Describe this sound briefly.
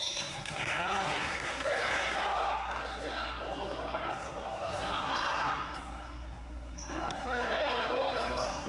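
Basketball game in an echoing gym hall: the ball bouncing on the hardwood court, with players' and coaches' voices calling out across the court.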